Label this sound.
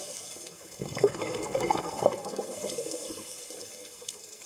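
scuba bubbles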